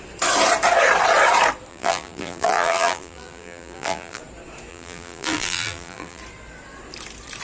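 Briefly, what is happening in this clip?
Steel spoon stirring and scraping thick tomato and yellow-cucumber curry around a pan in a quick run of strokes.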